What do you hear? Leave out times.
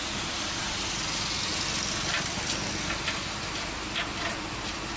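Heavy diesel engine idling steadily, with a few short sharp knocks over it.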